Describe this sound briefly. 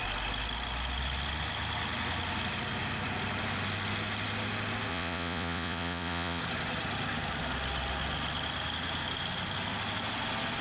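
Trojan wheel loader's engine running as the big machine drives, its pitch shifting up and down with the throttle.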